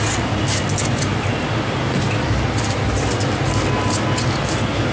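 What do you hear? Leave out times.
Kitchen knife cutting a green bell pepper on a wooden cutting board.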